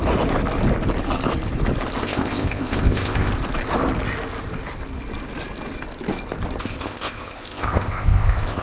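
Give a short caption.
Mountain bike riding down a rocky dirt singletrack: the bike and its handlebar bags rattle and clatter over the bumps while the tyres crunch on dirt.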